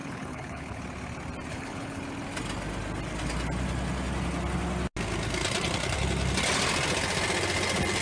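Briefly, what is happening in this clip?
International DT466E inline-six turbo diesel idling steadily.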